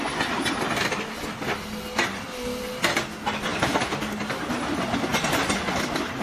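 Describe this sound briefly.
Komatsu PC130 excavator's diesel engine running steadily, with repeated metallic clanks and rattles as the upper structure swings around on hydraulic power.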